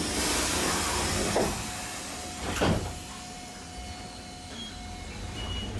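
Randen tram car moving off from a station: a low running rumble with a thin steady motor tone, and two clunks about one and two and a half seconds in.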